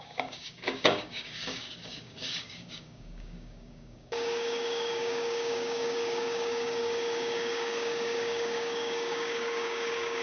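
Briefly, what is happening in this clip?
A few knocks and clicks as the plastic dust shroud is fitted onto the drill press.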